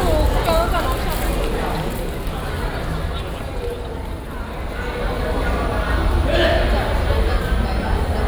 National Concert Hall., Taiwan - waiting
People waiting to enter the concert hall, Sony PCM D50 + Soundman OKM II